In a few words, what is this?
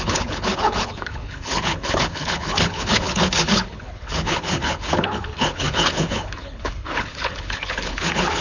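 pruning saw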